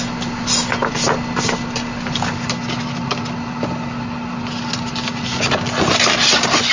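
Light scrapes, taps and rustles of a black backdrop sheet being slid into a folding photo lightbox and the box's panels being handled, busier near the end, over a steady low hum.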